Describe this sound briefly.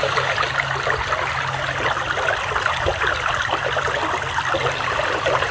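A small, shallow brook babbling over rocks and a little spill, a steady running trickle of water.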